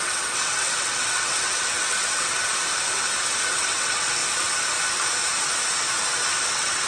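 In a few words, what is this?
hiss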